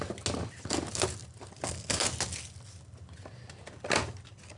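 Plastic shrink wrap being torn and crinkled off a cardboard trading-card box, in a series of short scratchy rips and crackles, with one sharper, louder crackle about four seconds in.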